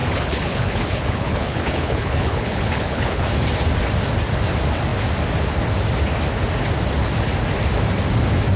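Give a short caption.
Steady rain drumming on a tin roof, with many small drop ticks through an even hiss.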